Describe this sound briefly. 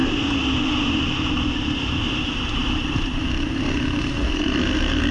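Motocross bike's engine at high revs, its pitch wavering up and down as the throttle is worked around the track.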